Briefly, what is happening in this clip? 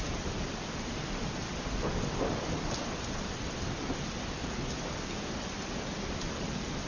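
Thunderstorm.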